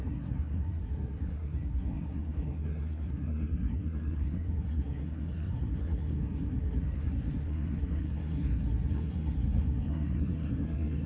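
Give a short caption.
EMD GP38-3 diesel locomotive, with a 16-cylinder EMD 645 two-stroke engine, approaching slowly; its engine rumbles steadily and grows gradually louder as it nears.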